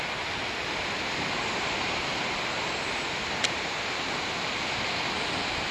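Steady, even rushing noise of seaside wind and surf, with a faint click about three and a half seconds in.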